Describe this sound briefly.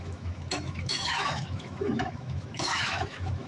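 Perforated metal skimmer stirring and scraping thick mutton-and-tomato gravy in a karahi, in about five separate strokes. This is the bhunai stage, with the tomato water cooking down.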